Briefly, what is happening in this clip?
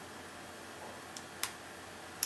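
Small, irregular metallic clicks of a lock pick and tension tool working the pin-tumbler cylinder of a brass Vachette Atlas 50 mm padlock, over a steady faint hiss.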